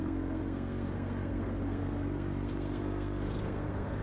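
KTM Duke 250's single-cylinder engine running at steady revs while the motorcycle is ridden along the road.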